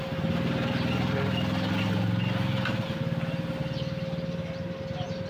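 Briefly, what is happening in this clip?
Idling welding machines, a transformer welder and an inverter welder switched on but not welding: a steady electrical hum with a constant steady tone.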